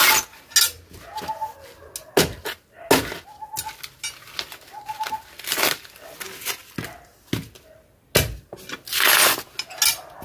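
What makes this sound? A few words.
coconut husk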